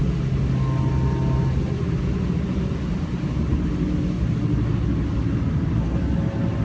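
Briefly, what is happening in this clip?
Car engine running under steady throttle on a fast lap, heard inside the cabin, with road noise from the wet track.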